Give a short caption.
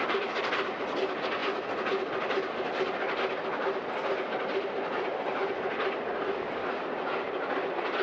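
LNER A4 Pacific 60007 'Sir Nigel Gresley' and its coaches running along the line: a steady, even train noise with many quick clicks of wheels over the rails and a steady hum underneath.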